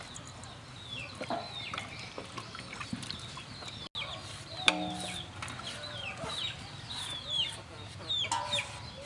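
Chickens clucking, with many short high peeps that fall in pitch, over the scrape of peelers on carrots in a basin of water.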